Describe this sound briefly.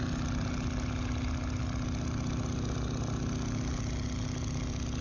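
1941 Boeing Stearman biplane's radial engine and propeller running steadily in flight, loud, with wind rushing past the open cockpit.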